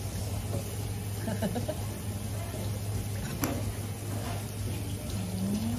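Steady low hum of running machinery, with a sharp click a little past halfway and a short rising tone near the end.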